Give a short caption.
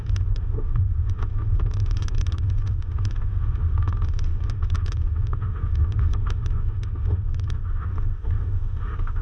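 Steady wind rumble on the microphone of a camera mounted at the top of a sailing dinghy's mast, with scattered light clicks and knocks.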